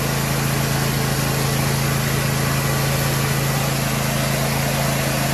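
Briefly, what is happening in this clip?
John Deere E120 lawn tractor's V-twin engine running steadily, freshly filled with new oil and sounding normal.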